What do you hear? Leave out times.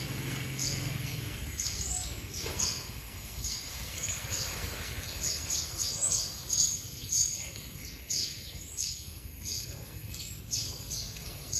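Small birds chirping.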